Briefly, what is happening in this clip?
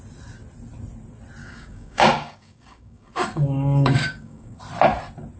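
A chef's knife slicing eggplant and striking a plastic cutting board.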